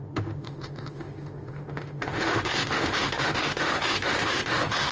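Small hand pull-cord chopper, with a few light clicks as it is handled, then, from about two seconds in, the cord pulled over and over in quick rasping strokes while the blades spin and chop the shallots inside.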